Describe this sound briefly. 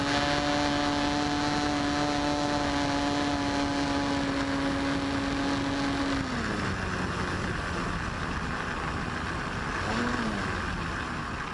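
RC plane's motor and propeller heard from on board, with a rush of air on the microphone.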